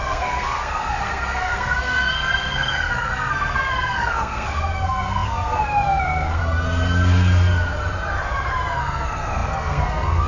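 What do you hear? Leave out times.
Several fire engine sirens wailing at once, their rising and falling tones overlapping out of step. Low steady tones join in underneath at times.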